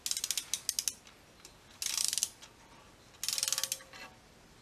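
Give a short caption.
Ratchet wrench clicking in five short bursts of quick ratcheting as the bolt on an LS engine's oil pickup tube support leg is tightened toward 18 foot-pounds.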